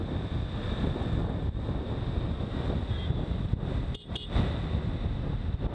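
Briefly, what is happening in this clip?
Wind rumbling steadily over the camera microphone of a moving motorcycle in traffic.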